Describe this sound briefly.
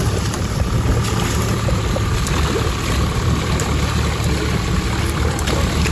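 Boat engine running steadily at low speed, a low hum throughout.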